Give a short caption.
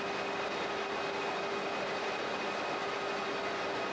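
Tea-processing machinery running steadily: conveyor belts and leaf-crushing and drying machines making an even mechanical din with a steady hum through it.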